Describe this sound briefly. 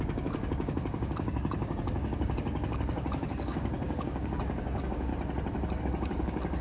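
A small engine running steadily with a fast, even chug that holds at a constant level throughout.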